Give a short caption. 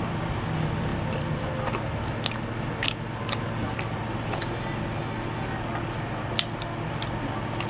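Close-miked chewing of tough fried duck meat: wet mouth clicks and smacks at an irregular pace over a steady low hum.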